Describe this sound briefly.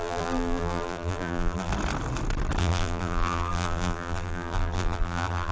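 Audi A4 Quattro's 2.8-litre 30-valve V6 driven hard, heard from inside the car: the engine pitch climbs and drops repeatedly through gear changes and lifts off the throttle. Frequent sharp ticks and knocks sound over it.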